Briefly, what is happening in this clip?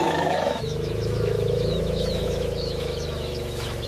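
African elephants calling.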